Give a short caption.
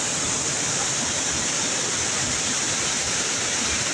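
White Nile rapids: fast white water rushing over and around rocks, a steady, unbroken rushing noise.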